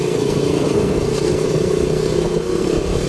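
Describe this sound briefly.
Small motorbike engine running steadily under way, heard from on board.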